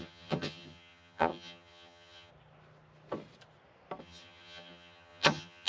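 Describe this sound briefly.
A wooden diagonal brace being nailed to wall-frame studs: a few scattered sharp knocks.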